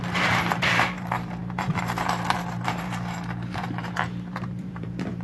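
Metal necklace chains clinking and jingling as they are handled, with a loud cluster of clinks about half a second in and lighter scattered ticks after.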